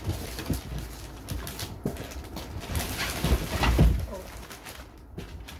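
Cardboard shipping box and plastic wrapping being handled: rustling and scraping with several dull thumps as packed chair parts are moved in the box, the loudest thumps a little before and just after three and a half seconds in.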